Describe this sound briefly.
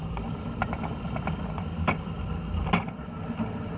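Boat engine running steadily, with a few sharp knocks and taps over it.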